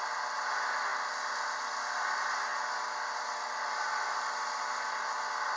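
Harbor Freight wood lathe running at a steady speed, a steady whir with a thin whine, while a cloth is held against the spinning cherry-wood spindle to apply finish.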